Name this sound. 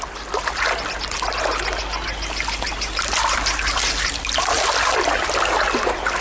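water splashing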